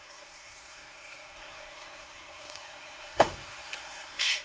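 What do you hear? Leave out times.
A metal spoon scoops loose black tea leaves with a brief rustling scrape.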